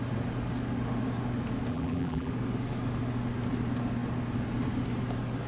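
Dry-erase marker writing on a whiteboard: faint, short scratchy strokes, mostly in the first half, over a steady low hum.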